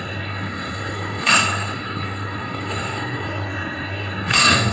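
A spoon clinking against a bowl while serving: two sharp taps, each with a short ring, about three seconds apart, the second louder.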